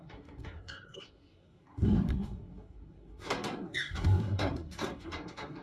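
A series of knocks and thumps, the loudest a heavy thump about two seconds in, followed by a quick cluster of knocks a second or so later.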